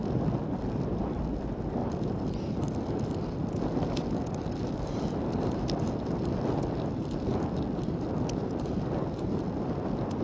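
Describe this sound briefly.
Steady wind rush on the handlebar camera's microphone, mixed with tyre noise on asphalt, from a road bicycle riding at around 40–50 km/h. Faint light ticks come and go over the top.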